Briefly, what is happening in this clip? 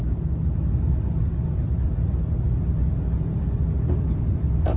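Cabin noise inside an Airbus A350-900 during takeoff and climb-out: a loud, steady low rumble from its Rolls-Royce Trent XWB engines and the airflow.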